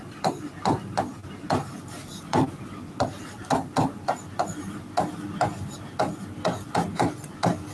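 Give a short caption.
Pen tip tapping and clicking on the screen of an interactive writing board as words are written by hand.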